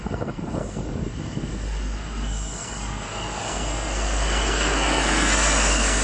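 A diesel High Speed Train (InterCity 125) pulling away: the coaches' wheels click over rail joints, then the rumble and high whine of the rear Class 43 power car's engine grow louder from about four seconds in as it approaches.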